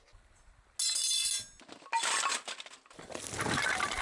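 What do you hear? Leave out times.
Camping gear being handled and set down: irregular clinks and knocks of hard items.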